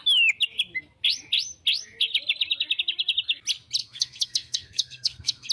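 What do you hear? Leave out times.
White-rumped shama (murai batu) singing in full voice: long, high-pitched runs of fast, sharp repeated notes and trills, broken by a few brief pauses.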